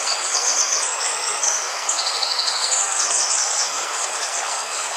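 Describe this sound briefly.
Outdoor ambience with small birds chirping in quick repeated phrases over a steady hiss.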